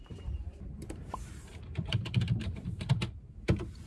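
A run of irregular sharp clicks and knocks over a low rumble, starting about a second in, with the loudest knock near the end.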